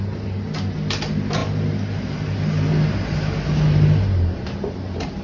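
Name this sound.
circuit board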